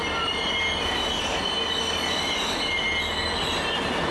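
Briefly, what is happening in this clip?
Long freight train of covered hood wagons rolling past on steel rails, a steady rumble of wheels.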